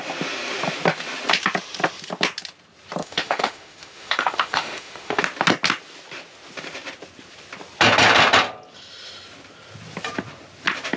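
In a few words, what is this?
frying pan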